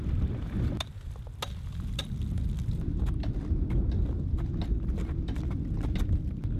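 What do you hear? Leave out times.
Wind buffeting the microphone in a steady low rumble, with irregular sharp crunching clicks of crampon steps on glacier ice.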